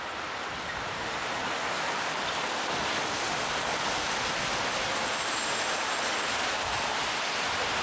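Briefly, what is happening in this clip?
Steady hiss of heavy rain on a city street, mixed with traffic on wet roads.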